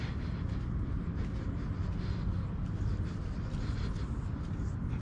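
Steady low rumble of wind buffeting the microphone outdoors, with no distinct events.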